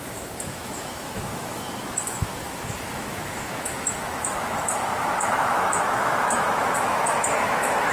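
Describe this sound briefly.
Insect chirps.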